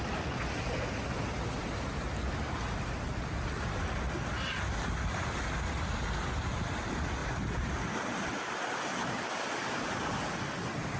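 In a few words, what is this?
ocean waves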